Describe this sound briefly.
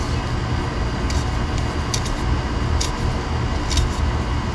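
A hobby knife blade scraping a plastic RC kit part to clean up rough sprue edges.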